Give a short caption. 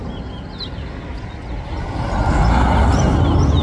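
Two vehicles pass by on the street, each swelling and fading away.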